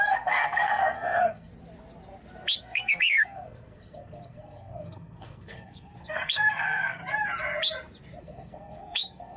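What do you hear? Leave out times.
Red-whiskered bulbul calling with short, sharp falling chirps, mostly in pairs.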